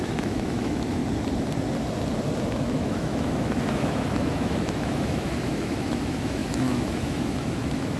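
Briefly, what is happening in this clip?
Rough-sea surf breaking on a sandy beach, heard as a steady low rushing noise.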